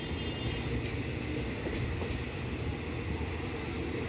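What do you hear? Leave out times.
Diesel-hauled passenger train on the track beside the platform, a steady low rumble of engine and coaches that grows slightly louder, with faint clicking from the wheels on the rails.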